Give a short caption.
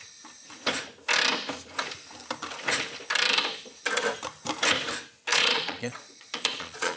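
Kick-starter of a freshly restored 1942 Harley-Davidson UL being kicked over several times with no fuel in the tank: the kick-start mechanism ratchets and clatters with each stroke while the flathead V-twin turns over without firing.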